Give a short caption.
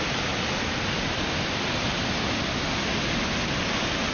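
Mountain stream waterfall pouring into a rocky pool: a loud, steady rush of white water.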